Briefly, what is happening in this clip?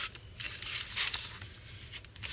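A paper book dust jacket being folded, creased and smoothed by hand over a journal cover board, rustling and sliding in scattered bursts of paper noise.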